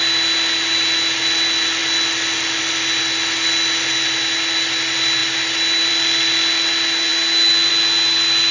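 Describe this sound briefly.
Work Sharp Ken Onion Edition electric belt sharpener running loud and steady with a high motor whine, its abrasive belt grinding the single-bevel blade of a pair of pruning shears.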